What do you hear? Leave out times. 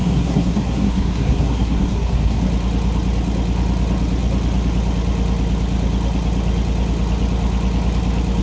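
Engine powering a circular sawmill, running steadily at a constant speed, with no cutting heard.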